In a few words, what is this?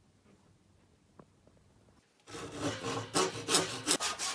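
hand saw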